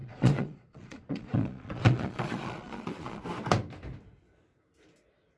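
Plastic water tank of a Whirlpool tumble dryer clattering and scraping as it is slid into its slot in the dryer's front panel, with a series of knocks. The knocks stop about four seconds in.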